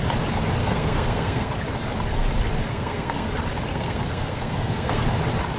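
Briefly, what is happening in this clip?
Mountain stream rushing and splashing over rocks in small cascades: a steady, even rush of water.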